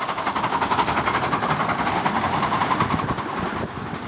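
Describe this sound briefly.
A 10¼-inch gauge miniature steam locomotive, the streamlined 4-6-2 No. 6220 'Coronation', running its train along the track with a steady rumble and rattle.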